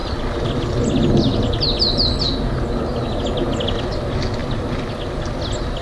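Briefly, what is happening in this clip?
Small songbirds calling on and off with short high chirps and brief whistled notes over a steady outdoor background hiss.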